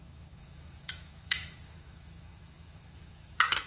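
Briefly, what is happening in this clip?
A metal spoon clinking and knocking against a glass measuring jug and the steamer pot a handful of times while coconut cream is spooned onto the rice.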